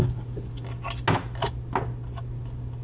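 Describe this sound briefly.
Hands handling a plastic-cased 40-volt lithium tool battery pack and pulling test leads out of its terminals: scattered sharp clicks and knocks.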